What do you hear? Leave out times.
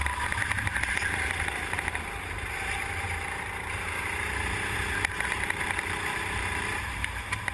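Go-kart engine heard from on board while racing, its pitch climbing repeatedly as it accelerates and dropping back when it lifts for corners, over a steady low rumble.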